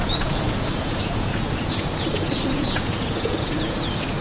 Soundscapes > Nature
Birds under the waterfall
Birds nests under a waterfall
birds, forest, stream, water, waterfall